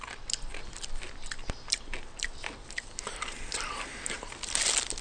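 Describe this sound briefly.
Close-up biting and chewing of a piece of deep-fried Amur starfish arm: many small, sharp crunches and clicks from the mouth that keep coming through the whole chew.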